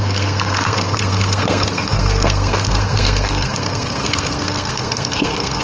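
Wood campfire crackling and popping with many scattered sharp snaps as burning logs are moved around a cast-iron Dutch oven. Two louder knocks stand out, one about one and a half seconds in and one near the end.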